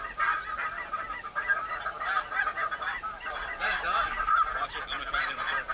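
A chorus of many snow geese calling at once, a dense stream of overlapping high yelping calls with no break; one call stands out louder about four and a half seconds in.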